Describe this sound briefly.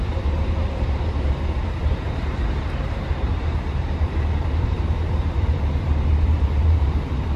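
City street traffic: a steady low rumble of car and truck engines and tyres going by.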